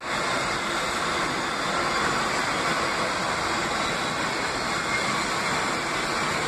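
R62-series New York City subway train approaching through the tunnel, a steady loud rumble of wheels on rail. A short drop-out just after the start.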